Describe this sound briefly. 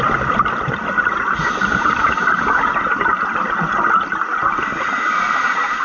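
Scuba diver breathing through a regulator underwater.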